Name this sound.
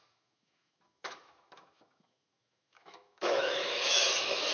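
miter saw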